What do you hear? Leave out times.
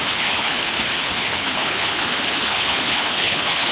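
Steady hiss of rain falling on wet pavement, mixed with the swish of traffic on the wet road.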